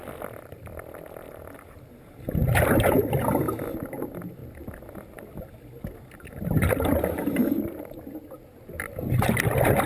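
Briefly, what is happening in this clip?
Scuba diver breathing through a regulator underwater.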